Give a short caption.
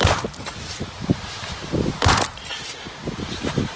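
Axe chopping into a weathered wooden plank.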